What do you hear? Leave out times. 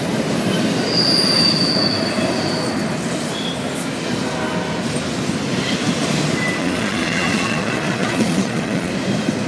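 Locomotive horn sounding several separate blasts as a train approaches.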